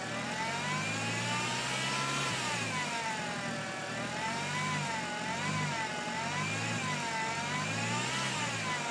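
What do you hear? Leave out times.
A VW Polo GTI's 1.8T turbo four-cylinder engine idles with a steady whine.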